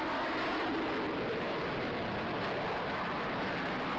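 Fighter jet engine noise, a loud, steady, unbroken rushing roar with no distinct impacts.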